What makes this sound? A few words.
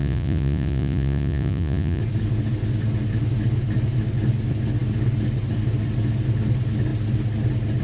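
car engine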